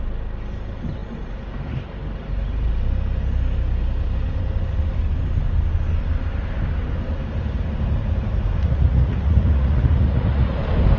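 Car driving slowly at low speed: a low engine and tyre rumble that steps up about two seconds in and grows louder again near the end as the car picks up speed.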